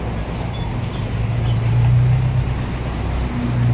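Tractor diesel engine running steadily as it tows a second tractor by a chain, its low hum growing louder about two seconds in.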